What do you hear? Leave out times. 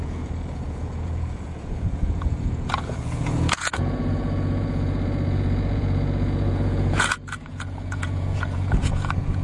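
Sailing yacht's engine running steadily with a low drone, mixed with wind and water noise.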